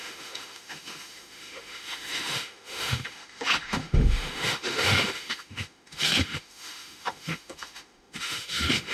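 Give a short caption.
Handfuls of dry wood shavings rustling and scraping as they are scooped and packed by hand around a metal lid set in a wooden floor.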